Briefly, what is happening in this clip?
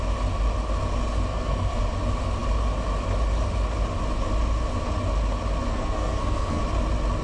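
Land Rover Defender's engine running, heard from inside the cab.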